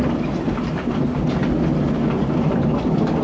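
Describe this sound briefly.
Heavy rain falling, with scattered sharp drop ticks over a steady low rumble.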